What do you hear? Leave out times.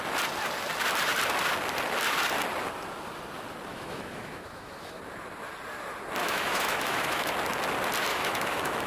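Wind rushing and buffeting over the microphone of a camera carried on a tandem paraglider in flight.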